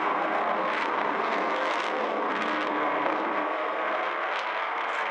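Dassault Rafale fighter jet's twin Snecma M88 turbofan engines during a display pass, a steady, loud jet rush that eases slightly near the end.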